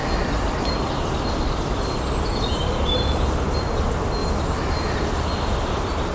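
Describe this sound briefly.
Steady outdoor ambience with faint high bird chirps.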